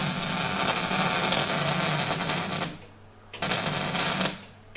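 Electric welding arc crackling in bursts: one long run of about three seconds, then two short ones near the end. A weld is being built up on a broken-off steel stud seized in an aluminium engine head to draw it out.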